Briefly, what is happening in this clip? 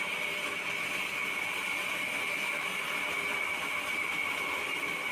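Sawmill saw running with a steady, high-pitched whine over a noisy mechanical rush.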